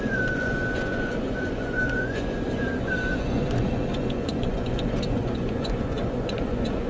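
Steady road and engine noise inside the cabin of a moving car. A thin, high, slightly wavering whistle runs through the first three seconds or so, and light ticks follow in the second half.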